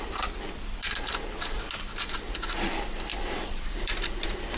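Light, irregular clicks and taps of small bolts being picked up and fitted into the aluminium housing of a BMW M52 single Vanos unit.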